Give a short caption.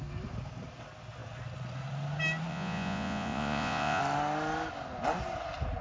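Lamborghini Miura SV's V12 engine pulling away.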